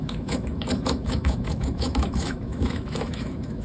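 Pale blue slime being folded and squeezed by hand, giving a quick, irregular run of small sticky clicks and pops that thins out near the end.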